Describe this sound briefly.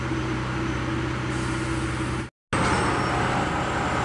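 Plasser & Theurer Duomatic 09-32 CSM track tamping machine at work.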